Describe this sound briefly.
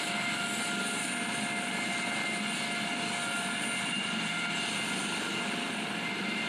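EMS helicopter running on the ground, its turbine engines and rotor giving a steady, loud drone with a constant high-pitched turbine whine.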